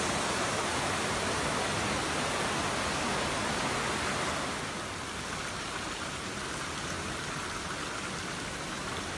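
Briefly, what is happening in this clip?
Water pouring from a stone statue's mouth spout and splashing into a small pool, a steady hiss.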